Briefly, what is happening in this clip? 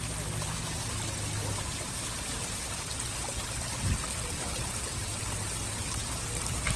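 Water trickling and splashing steadily over stacked stone slabs in a small garden water feature.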